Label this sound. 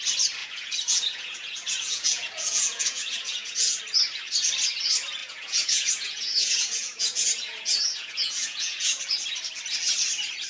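birds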